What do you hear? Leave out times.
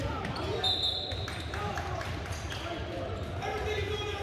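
Basketball dribbling and sneaker squeaks on a hardwood gym floor, with players' and spectators' voices echoing in a large hall.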